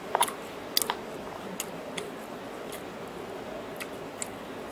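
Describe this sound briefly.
Wooden spoon stirring food in an aluminium Trangia mess tin, with scattered light clicks and scrapes as the spoon knocks against the tin.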